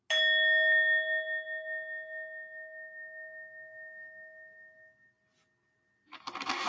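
Metal singing bowl struck once about half a second in, ringing with a clear tone and higher overtones that waver and fade away over about five seconds, rung to mark the start of a meditation sit. A short rustling noise comes near the end.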